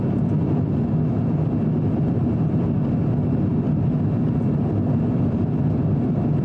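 Airbus A350-900 cabin noise in flight: a steady low rumble of its Rolls-Royce Trent XWB engines and airflow past the fuselage.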